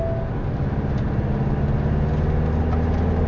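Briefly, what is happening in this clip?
Motorhome on the move, heard from inside the cab.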